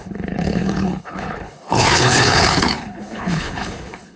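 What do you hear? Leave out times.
Tiger growling in three low, rough stretches.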